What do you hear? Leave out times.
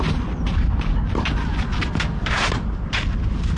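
Tennis play on a clay court: sharp ball strikes and bounces.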